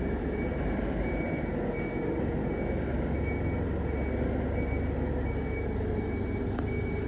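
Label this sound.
forklift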